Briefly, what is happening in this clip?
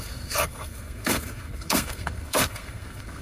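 Ice chisel striking and breaking ice in a refrozen hole.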